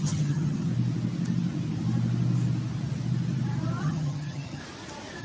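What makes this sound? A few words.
engine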